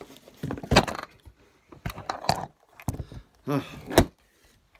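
Handling noise from the recording camera being grabbed and moved: four bursts of knocks and rattles about a second apart. A brief voice-like sound comes with the last burst, about four seconds in.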